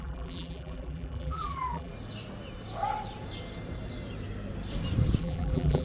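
A young kitten mewing a few times, short high cries that fall in pitch. A low rumbling noise builds near the end.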